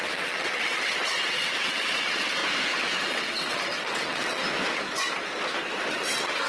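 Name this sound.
train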